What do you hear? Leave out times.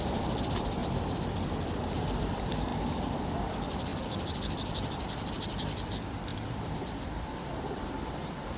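Soft pastel sticks scraping and rasping over rough asphalt in repeated strokes, over a steady background of street noise.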